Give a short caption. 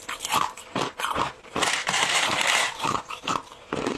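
Close-miked crunching of flavoured crushed ice being bitten and chewed, a dense run of rapid crunches, with a metal spoon scraping and scooping the ice in the plastic tub at times.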